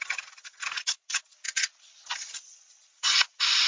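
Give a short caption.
Scattered light metallic taps and clinks of hand tools on a pin in a cast-iron flywheel.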